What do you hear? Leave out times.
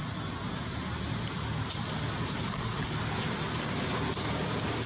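Low rumbling noise that grows steadily louder.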